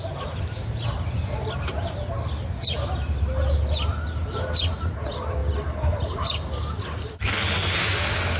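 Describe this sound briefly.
Electric motor and propeller of a Volantex RC F4U Corsair model plane taking off.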